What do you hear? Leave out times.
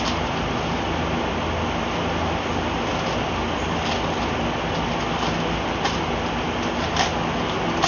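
Eastsheen 5x5 puzzle cube being turned quickly by hand: irregular plastic clicks and clacks as its layers snap round, a few sharper than the rest, over a constant steady hum and hiss.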